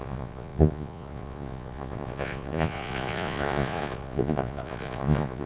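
A door being opened: a knock about half a second in, then creaking, rustling and clicks as the door swings open and someone steps out through it.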